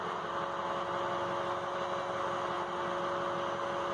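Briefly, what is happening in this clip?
Air-powered chain hoist running steadily, lifting a heavy tractor housing section: a loud, even hiss with two steady humming tones.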